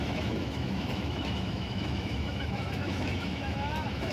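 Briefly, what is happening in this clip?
A Pakistan Railways passenger train's coaches rolling past along a platform, with a steady rumble and the clack of wheels over rail joints.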